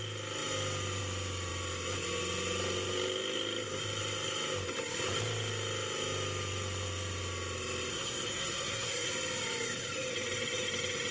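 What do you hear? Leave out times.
Motorcycle engine running at road speed, picked up by a helmet-mounted camera, over a steady rushing noise.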